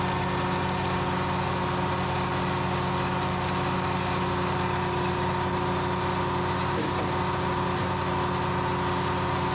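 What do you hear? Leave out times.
Detroit Diesel 3-71 three-cylinder two-stroke diesel power unit running at a steady speed, with no change in pitch.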